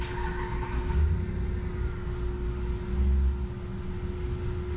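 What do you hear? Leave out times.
Low steady rumble on a ferry's car deck, heard from inside a waiting car.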